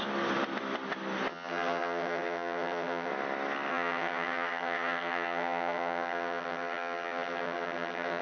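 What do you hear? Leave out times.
Motorcycle engine pulling hard through the gears.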